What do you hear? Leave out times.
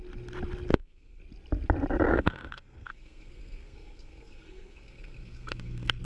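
Knocks and clicks of a GoPro's waterproof housing being handled at a saltwater aquarium.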